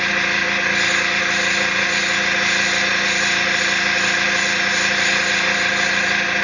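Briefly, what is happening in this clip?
Airbrush spraying primer with a steady hiss over the hum of its compressor.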